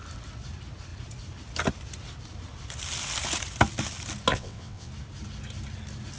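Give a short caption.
Split firewood being stacked by hand: dry wood sticks rustling and knocking against each other, with a few sharp knocks among the shuffling of wood and dry leaves.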